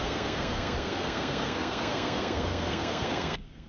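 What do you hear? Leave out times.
Steady rushing of the flood-swollen Winooski River, an even roar of fast-moving water.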